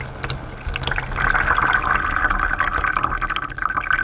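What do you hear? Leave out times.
Front-loading washing machine drum turning with water in it, heard from inside the drum: water sloshing and splashing over a steady motor hum, with many small knocks.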